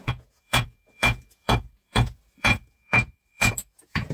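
A small steel pick striking a flat stone slab, chipping it to shape: about seven sharp, evenly spaced blows, roughly two a second, each with a brief ring, then a few lighter taps near the end.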